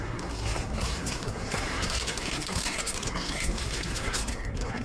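Trad climbing rack of cams and carabiners clinking and jangling on the harness gear loops as the climber moves up the crack, in many small irregular clinks over a low steady rumble.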